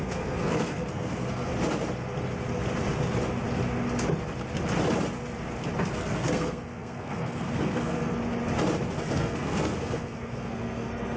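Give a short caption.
Cabin sound of a MAN NL222 low-floor city bus on the move: the diesel engine and drivetrain give a steady hum over road noise.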